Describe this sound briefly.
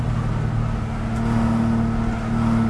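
BMW E46 race car's straight-six engine heard from inside the cabin at high revs on track, its pitch climbing and falling with the throttle through the corners.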